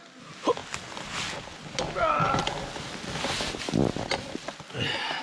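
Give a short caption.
Footsteps and branches crackling and swishing as a hiker with a heavy pack pushes through dense spruce brush, with heavy breathing and grunts from the effort.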